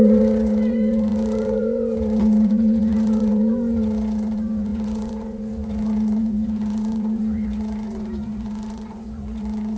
Rue de l'Abbaye, Belhomert-Guéhouville, France - Belhomert - Église St-Jean
Belhomert (Eure-et-Loir)
Église St-Jean
la volée
Centre-Val de Loire, France métropolitaine, France, 12 November 2019